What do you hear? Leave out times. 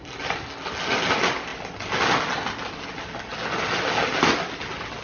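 Gift wrapping paper crinkling and tearing as a heavily taped present is unwrapped.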